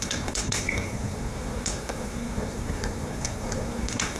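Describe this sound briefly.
Wood logs burning on a fireplace grate, crackling in sharp, irregular snaps over a quiet background.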